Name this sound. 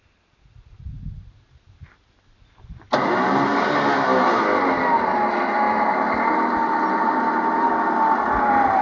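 winch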